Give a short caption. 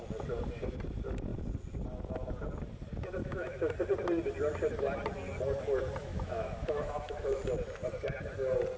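Indistinct voices talking over a steady low background rumble.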